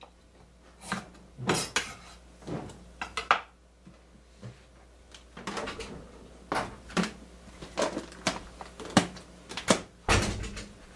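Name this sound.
tap and knife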